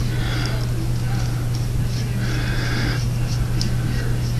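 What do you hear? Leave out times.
Precision screwdriver turning a small screw in a folding knife's titanium handle: faint, irregular scratching and small ticks from the driver bit, over a steady low hum.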